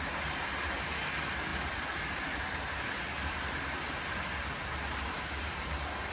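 HO scale double-stack intermodal well cars rolling past on model track: a steady rolling rumble with a low hum and faint ticks now and then from wheels crossing rail joints.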